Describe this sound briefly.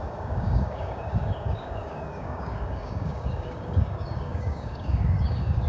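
Birds chirping in short scattered calls over a low, uneven rumble.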